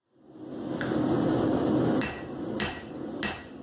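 Hammer blows on an anvil: a lighter ringing strike about a second in, then three sharp blows about 0.6 s apart, each ringing briefly. Under them is a steady rushing noise that fades in at the start.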